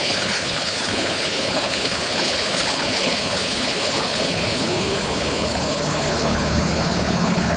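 Commercial high-speed countertop blender switching on abruptly and running at full speed, blending coconut milk with ice into a slushie. A low steady hum joins the motor noise about five and a half seconds in.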